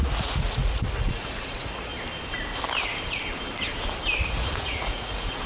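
Countryside ambience of birds calling: a fast, high rattling trill about one and a half seconds in, then several short downward-sliding chirps in the middle, with a thin steady high insect-like tone toward the end and a low rumble at the start.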